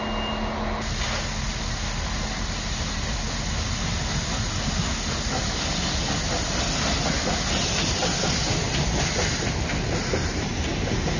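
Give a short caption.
Ol49 steam locomotive venting steam in a loud, steady hiss.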